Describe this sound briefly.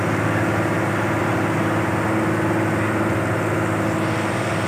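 Boat engine running steadily at an even, unchanging pitch while the boat is under way.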